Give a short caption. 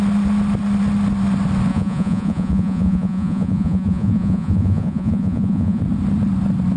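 Blade 350 QX quadcopter's four brushless motors and propellers droning steadily in flight, close to the camera's microphone. The pitch of the hum wavers slightly as the rotor speed changes.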